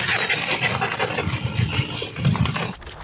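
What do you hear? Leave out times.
Guinea pigs and rabbits munching and rustling fresh leaves: a quick, dense run of small crunching clicks.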